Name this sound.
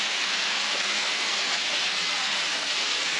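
stream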